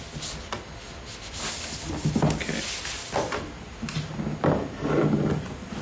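Cardboard packaging being handled: a printed sleeve sliding off a white cardboard box, with rubbing and a few knocks of the box against the desk, the loudest about two seconds in.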